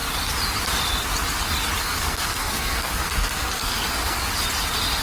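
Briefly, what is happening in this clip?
Steady rain-like hiss with a deep rumble beneath it, faint high chirps and a few light ticks over it.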